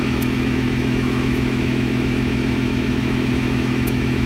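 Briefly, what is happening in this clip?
A steady, quiet low hum, from a machine or electrical source in the room.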